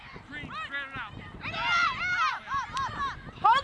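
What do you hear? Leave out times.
Several women's voices shouting and calling out across the field, overlapping.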